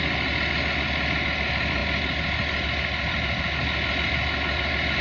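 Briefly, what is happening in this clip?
Sulzer diesel engine of a CFR 060-DA (LDE2100) locomotive running steadily at low power as the locomotive creeps slowly along the station tracks.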